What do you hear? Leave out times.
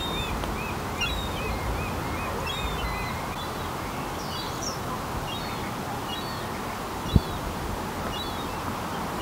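Small birds chirping and calling in short high notes throughout.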